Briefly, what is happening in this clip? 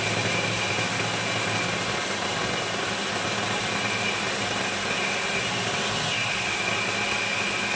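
Homemade metal lathe running as a milling machine, a cutter turning in the chuck and cutting a steel block.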